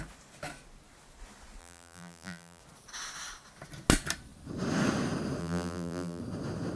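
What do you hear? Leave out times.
Portable gas cartridge stove burner.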